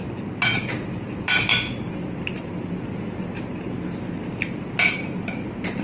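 A metal fork clinking and scraping against a plate while scooping up rice: a sharp clink under a second in, two more in quick succession about one and a half seconds in, and another about five seconds in.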